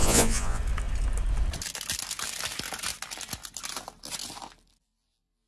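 A car tyre crushing plastic containers of water beads: a loud crack as the plastic bursts, then a run of crackling and small clicks as the beads squash and scatter. It cuts off suddenly about four and a half seconds in.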